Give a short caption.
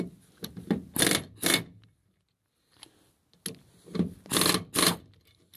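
Impact wrench loosening the nipple cup lock nuts on a Ford 6.0L Power Stroke high-pressure oil rail. It runs in four pairs of short bursts, one pair per nut, with light metallic clinks of the socket on the nuts between them.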